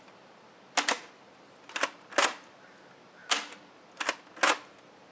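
Six-shot toy revolver blaster being worked and fired over and over: its cylinder rotating, priming on the top and firing. It gives a series of sharp plastic clacks and snaps, often in pairs, about one or two every second.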